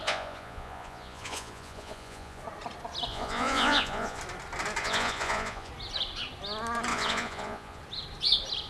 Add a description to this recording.
This is a recording of Corral, by morning in a quiet street. I used Sennheiser MS microphones (MKH8050 MKH30) and a Sound Devices 633.